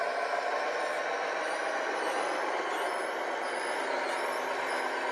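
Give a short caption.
Steady, thin truck running noise from a radio-controlled Tamiya Globe Liner 6x6 truck model driving slowly, with no deep bass.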